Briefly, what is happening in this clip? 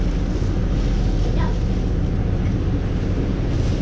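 Fillet steaks sizzling in a hot non-stick saucepan as they are forked out onto a plate: a steady hiss over a low hum.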